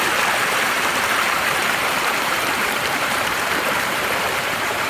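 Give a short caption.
Rain-fed runoff in a desert wash running over rocks, a steady rushing of water.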